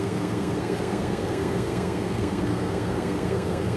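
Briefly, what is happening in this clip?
A steady mechanical hum with an even hiss, like an electric fan running.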